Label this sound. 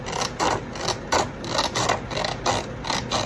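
scissors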